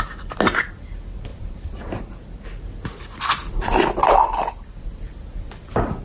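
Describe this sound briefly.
Small plastic paw-shaped pots being handled and opened.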